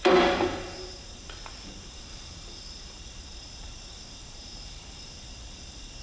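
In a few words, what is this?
aerosol spray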